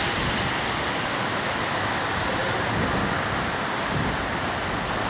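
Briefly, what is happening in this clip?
Steady rush of wind, with gusts buffeting the microphone in an uneven low rumble.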